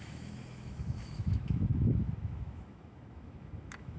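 Wind buffeting the phone's microphone: a low rumble that swells to its loudest about two seconds in, then eases, with a sharp click near the end.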